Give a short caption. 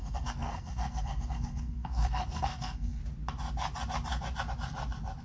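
Chalk pencil scratching on a chalkboard in quick, repeated strokes as lettering is traced and shaded. It pauses briefly a few times, over a low steady hum.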